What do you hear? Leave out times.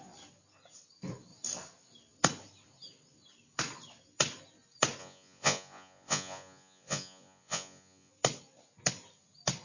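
Hand-held blade chopping at low vegetation near the ground. It starts with a few irregular strikes.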